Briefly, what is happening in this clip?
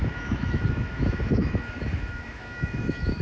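Wind buffeting the microphone in uneven gusts.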